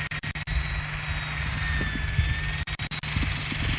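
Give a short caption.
Ford Ranger pickup's engine running as the truck drives through deep snow, heard faintly, with a slowly drifting whine over a low rumble. The sound cuts out briefly several times.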